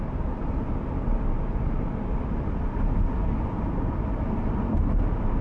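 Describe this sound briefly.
Inside the cabin of a 1973 Mercedes-Benz 450SEL while it is driven at a steady pace: its 4.5-litre fuel-injected V8 runs steadily under continuous tyre and road noise.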